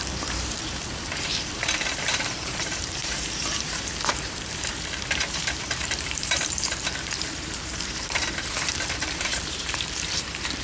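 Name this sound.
frying pan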